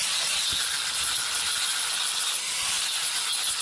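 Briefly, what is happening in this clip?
Electric angle grinder with a sanding disc running steadily, its motor whining high as the abrasive scours the face of a wooden wheel.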